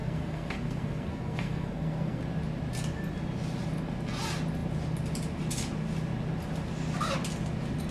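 Steady low hum inside the cabin of a ZiU-682G trolleybus standing still, with a few short clicks and brief hisses scattered through it.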